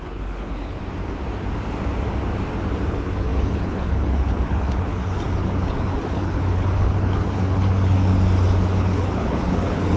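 City road traffic rumbling steadily, with a deep engine drone that grows louder from about the middle and stays strong.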